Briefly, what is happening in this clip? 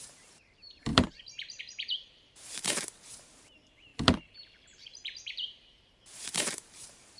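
Miniature cauliflowers being harvested by hand from a sandy soil bed.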